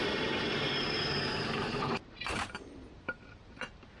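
Bench drill press boring a hole through a metal plate: a steady cutting noise that stops abruptly about two seconds in. A few sharp metallic clicks follow as the drilled plate is handled.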